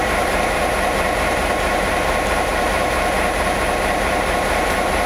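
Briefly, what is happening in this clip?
The diesel engine of an EMD G12 locomotive, an EMD 567 two-stroke V12, running steadily while the locomotive stands still. It gives an even low rumble with a thin high-pitched whine above it.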